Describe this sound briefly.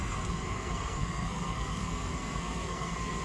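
Diesel engines of a Sumitomo SH210 excavator and a large wheel loader running steadily under work, with a steady high whine over the engine noise.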